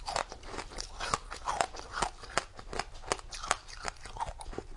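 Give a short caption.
Teeth biting into and chewing frozen passion fruit ice, a dense run of sharp crunches and crackles as the ice breaks.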